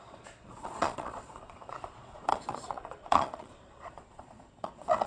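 Small hard objects being handled and set down on a tabletop close to the microphone: a series of light clicks and knocks, with rustling in between.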